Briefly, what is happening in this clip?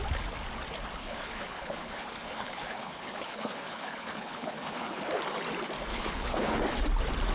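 Shallow river water running over gravel in a steady rush.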